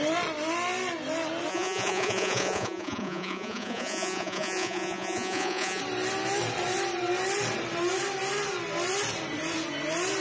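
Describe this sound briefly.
Turbocharged 2JZ inline-six engines on drift cars at full throttle, the revs swinging up and down without pause as the cars slide, with tyre squeal.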